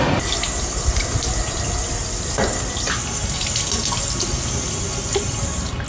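Water running from a bathroom sink faucet into the basin, a steady hiss that starts about half a second in. A few small clicks are heard over it, the most distinct about halfway through.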